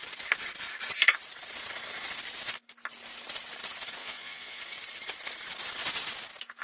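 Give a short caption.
Folded 80-grit sandpaper rubbed by hand over a hardened resin coat.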